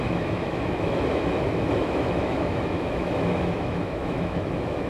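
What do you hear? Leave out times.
Running noise of a JR 413 series electric multiple unit, heard from inside its MT54-motored car MoHa 412-7: a steady rumble of wheels, motors and car body on the rails.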